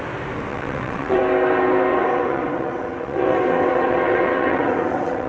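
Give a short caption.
Locomotive multi-chime air horn sounding two long blasts.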